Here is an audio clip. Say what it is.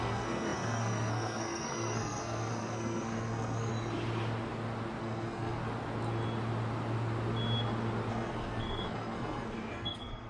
Ambience at a train station